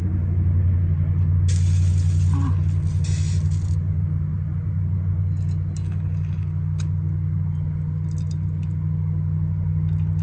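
A steady low machine hum, with a burst of rustling or hissing noise about one and a half seconds in and again near the end, and a few light clicks.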